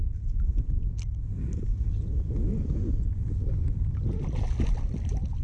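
Choppy water sloshing and lapping against an inflatable float tube, with wind buffeting the microphone as a steady low rumble.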